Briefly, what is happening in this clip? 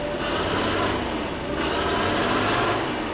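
A motor vehicle engine running.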